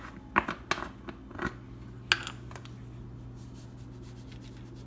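A utensil clicking and scraping in a bowl of raw chicken pieces as they are stirred, with a few sharp knocks in the first two and a half seconds, the loudest about two seconds in. After that comes a faint rapid patter of seasoning being shaken from a shaker.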